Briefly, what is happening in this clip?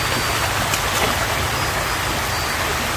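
Shallow stream water running and splashing around a man's legs as he wades, with a faint steady low hum underneath.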